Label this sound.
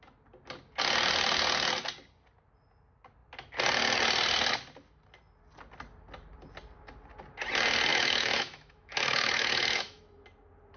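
impact wrench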